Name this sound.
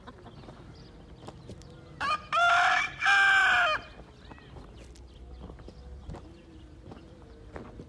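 rooster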